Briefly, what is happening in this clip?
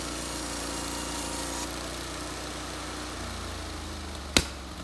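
Norwood HD36 band sawmill's engine running steadily.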